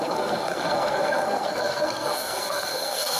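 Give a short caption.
Scuba diver breathing through a regulator underwater.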